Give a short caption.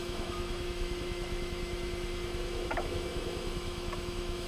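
Okuma MULTUS U4000 multitasking CNC machine milling a metal part: a steady machine hum with a constant tone from the spindle and cutting.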